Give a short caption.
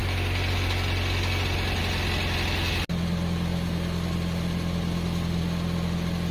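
A vehicle engine idling steadily.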